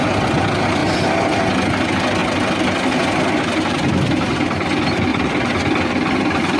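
Old Fiat 480 (Al-Ghazi) tractor's diesel engine idling steadily.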